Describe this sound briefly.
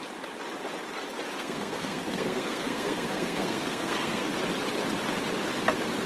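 Rain falling into a puddle of standing water on grass: a steady patter with scattered sharp drip ticks, slowly growing louder.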